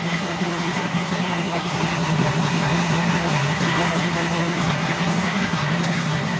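Semi truck's diesel engine idling with a steady low hum.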